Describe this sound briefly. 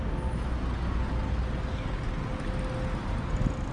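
Street traffic.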